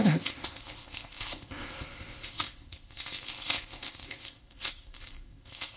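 Silver foil wrapper of a basketball card pack being torn open and crinkled by hand, a string of short sharp rustles as the stack of cards is slid out.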